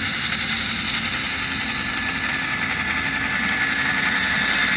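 HO scale model train, Intermountain F7 diesel locomotives, running on the layout: a steady mechanical hum and hiss with a faint steady whine, growing slightly louder near the end.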